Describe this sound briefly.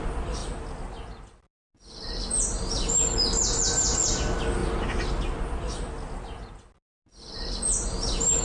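A short recorded birdsong phrase played on a loop: a few high chirps.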